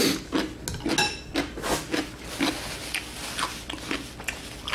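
Close-miked eating sounds: a run of short, irregular wet mouth clicks and smacks from chewing, with a few light clinks of chopsticks against the dishes.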